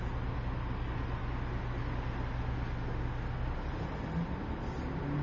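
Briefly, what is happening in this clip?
Ikarus 280.49 articulated city bus heard from inside the passenger saloon while under way.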